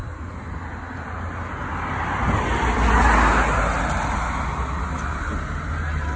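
A car passing on the street: its tyre and engine noise builds to a peak about three seconds in and then fades, with a low rumble beneath. A brief knock near the end.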